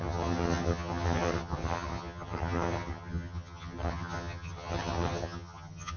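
Hunter in waders wading quickly through shallow marsh water, the water swishing and splashing around his legs with each stride, with a few small splashes near the end as he reaches down to grab a downed gadwall.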